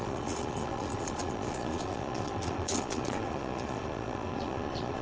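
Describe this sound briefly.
Scattered small clicks and snips of handwork, about eight spread through the stretch, over a steady low hum.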